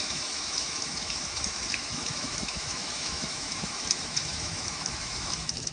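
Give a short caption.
Steady hiss and patter of water pouring off a gas grill's lid and front panel and splashing onto the patio below, with small scattered drip ticks.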